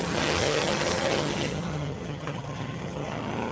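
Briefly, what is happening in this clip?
Pro Mod drag cars' big V8 engines running with a heavy, rough idle at the starting line.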